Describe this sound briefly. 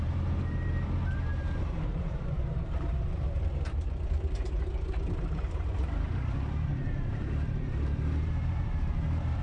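Universal U445 DT tractor's four-cylinder diesel engine running steadily, heard from inside the cab.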